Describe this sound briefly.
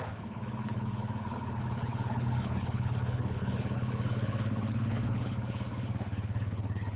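Small motorcycle passing along the road.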